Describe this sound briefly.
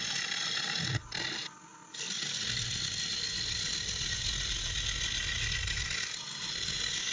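Bowl gouge cutting into a dry beech bowl blank spinning on a Nova Saturn DVR lathe at about 750 RPM.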